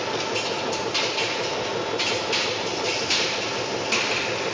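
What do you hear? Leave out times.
Skew rolling mill for 50 mm steel balls running: a steady mechanical din with frequent irregular metallic clanks as hot rolled balls drop from the rolls and tumble along the screw conveyor through the quench tank, over a constant rush of pouring water.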